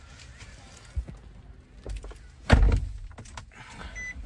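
Low steady rumble of a car running, with one loud thump about two and a half seconds in and a short high beep near the end.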